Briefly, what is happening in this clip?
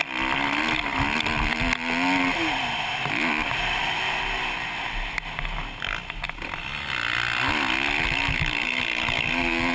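Kawasaki KX450 four-stroke single-cylinder motocross bike engine revving hard and backing off through a lap.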